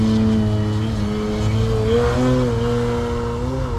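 Electric motor and propeller of a 60-inch Extra NG RC aerobatic plane on a takeoff and steep climb, a steady whine whose pitch rises about two seconds in and again near the end as the throttle is pushed up.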